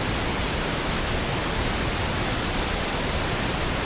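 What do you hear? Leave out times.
Old analogue television static: a steady, even hiss of white noise, the sound of a set tuned to no signal.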